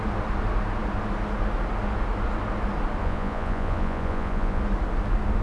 quarry, metal shed, Marušići, Croatia - void voices - stony chambers of exploitation - metal shed
wind bora, plastic bottles